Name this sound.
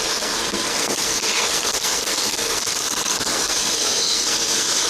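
frying food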